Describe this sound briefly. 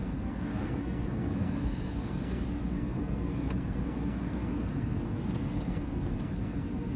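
Car driving on a suburban road: a steady low rumble of engine and tyre noise, heard from inside the car. Brief hissing swells come and go a few times.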